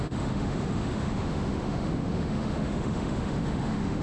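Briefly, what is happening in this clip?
Eurocopter AS350 B3e Esquilo helicopter running steadily in flight: a dense, even drone of rotor and turbine made of several low steady tones over a broad rush.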